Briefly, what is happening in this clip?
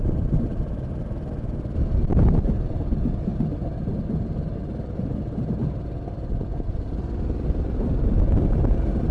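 Motorcycle riding along, heard from a camera mounted low by its front wheel: engine rumble mixed with heavy wind buffeting on the microphone.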